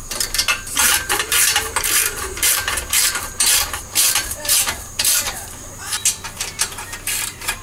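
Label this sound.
ratchet wrench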